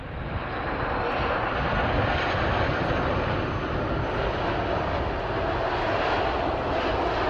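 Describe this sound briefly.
Boeing 757-200 freighter's jet engines going past.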